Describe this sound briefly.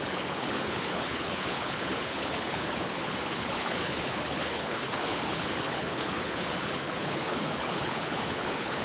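Fjord 40 Open motorboat running past at speed, its engines giving a steady rumble over the rush of its wake.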